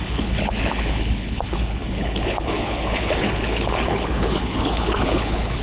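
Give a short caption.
Seashore ambience: waves washing and wind rumbling.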